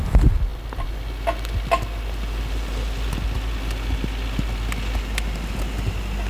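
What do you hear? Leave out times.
Outdoor ambience.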